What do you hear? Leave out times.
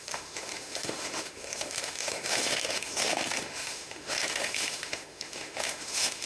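Plastic wrapping crinkling and rustling in short, uneven bursts as it is handled, with a few faint clicks.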